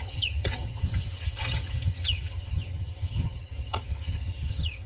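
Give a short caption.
Chickens calling.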